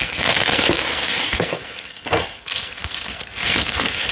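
Packing paper and plastic bags crinkling and rustling as they are handled in an irregular run of crackles, dying away near the end.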